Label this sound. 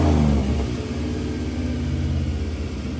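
car engine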